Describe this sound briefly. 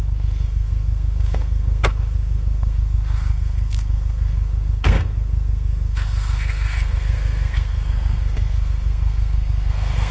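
Turbocharged flat-four of a 2005 Subaru Forester XT running steadily with a low rumble.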